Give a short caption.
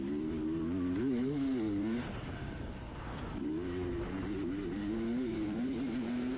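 Two-stroke dirt bike engine at race throttle, revving up and dropping back again and again as the rider accelerates and slows for turns.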